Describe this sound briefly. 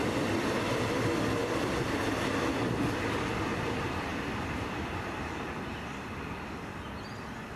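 X'trapolis electric suburban train departing the platform. Its traction motors hum steadily.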